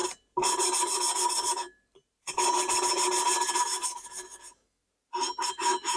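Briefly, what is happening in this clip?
Exhaust valve of an Aeronca C3's air-cooled cylinder being lapped into its seat with carborundum grinding paste. A lapping stick is spun back and forth between the palms, giving a gritty rasping made of rapid strokes.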